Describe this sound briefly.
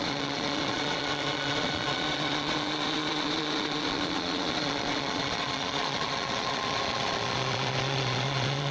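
Motorcycle engine running at a steady pitch.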